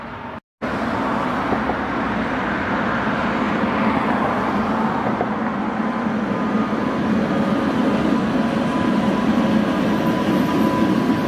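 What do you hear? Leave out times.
Leipzig tram rail-grinding train, two converted Tatra work cars coupled back to back, rolling past close by on the street tram tracks.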